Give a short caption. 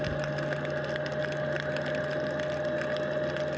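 Underwater harbour noise picked up by the camera: a steady mechanical drone with several held tones, like distant boat engines, over a fine crackle of clicks.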